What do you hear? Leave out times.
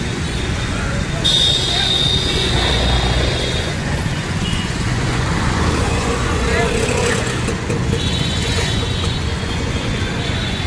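Busy city street traffic: a steady rumble of motorbike and car engines passing close by.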